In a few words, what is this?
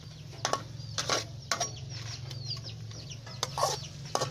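spatula on wok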